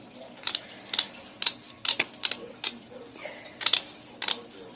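Small sewing scissors snipping through the fine mesh of a splatter screen along its metal rim: sharp clicks at an uneven pace, roughly two a second.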